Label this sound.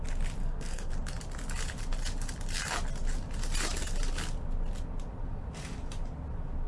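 foil wrapper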